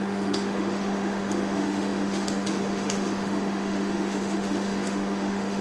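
Steady low electrical hum, with a few faint light clicks of a metal spoon against a plastic bowl scattered through it.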